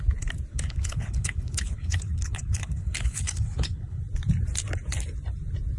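A piglet chewing and smacking its mouth: faint, irregular crunchy clicks over a low rumble.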